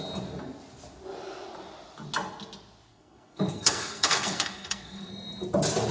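Kebab skewering machine at work: a series of short mechanical clunks and noisy bursts, with a sharp click, as metal skewers are fed through and loaded with minced meat.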